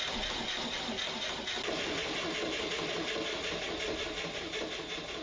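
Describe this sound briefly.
Starter motor cranking a freshly rebuilt air-cooled VW Beetle flat-four without it firing, a steady whine over an even pulsing of compression strokes; the first cranking, done with the coil disconnected to build oil pressure.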